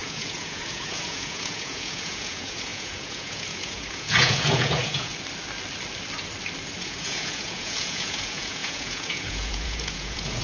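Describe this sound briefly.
Damp, squeezed flattened rice dropped by the handful into a pan of hot oil with fried onions and chillies, sizzling.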